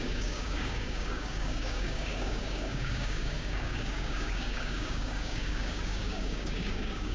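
Steady low electrical hum with an even hiss, no distinct sounds standing out.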